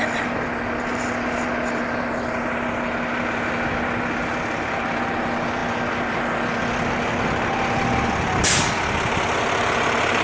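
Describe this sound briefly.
Garbage truck's engine running as it creeps past, growing louder as it draws close.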